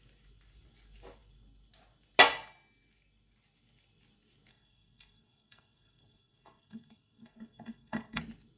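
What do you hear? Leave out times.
Kitchen handling sounds around a stainless-steel cooking pot.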